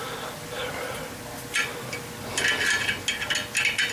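Light metallic clicks and scraping of a hex key turning a small screw on a lathe-mounted gong-winding jig as it is tightened, a single click about one and a half seconds in, then quick clusters of clicks near the end. A faint steady hum underneath.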